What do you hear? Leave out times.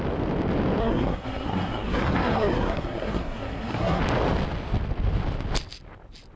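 Wind rushing and buffeting over the onboard camera microphone of a flying radio-controlled model plane, swelling and easing in gusts, with a few sharp clicks.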